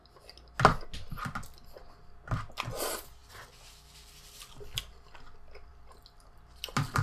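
A person chewing a mouthful of enchilada close to the microphone, with a few sharper, louder mouth sounds about half a second in, around two and a half seconds in and near the end.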